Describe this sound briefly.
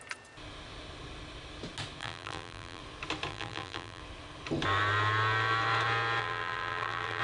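Light clicks and taps of parts and connectors being handled.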